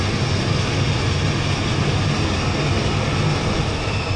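Twin-engine turboprop airliner's engines running as it taxis in at low power: a steady rumble with a high turbine whine that sags slowly in pitch. A brief click right at the start.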